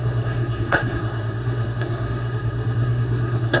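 Kitchen knife cutting a boiled red potato into wedges on a wooden cutting board, knocking once sharply on the board about a second in, over a steady low hum. A brief clatter follows near the end.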